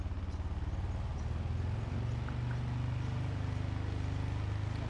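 ATV engine running steadily while it tows a roping-dummy sled, its note stepping up about two seconds in.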